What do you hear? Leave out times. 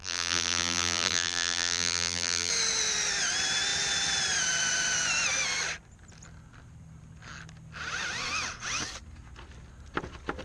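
Cordless drill spinning a homemade mild-steel hole saw into an old wooden fence board around a ring-shank nail.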